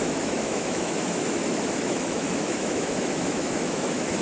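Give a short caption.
Fast-flowing mountain river rushing steadily over rocks.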